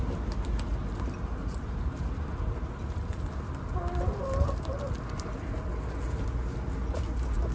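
A group of guinea pigs chewing carrot tops and shuffling in wood-shaving bedding, with scattered small crunching clicks. A few short, low pitched animal calls come about three and a half seconds in.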